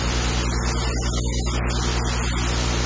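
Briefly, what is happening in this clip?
Steady static-like hiss over a low electrical hum, with brief dips in the hiss now and then.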